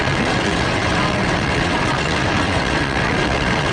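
Fire truck engine idling steadily, a constant low hum with no change in speed.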